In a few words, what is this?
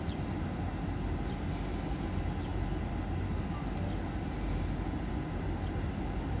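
rumble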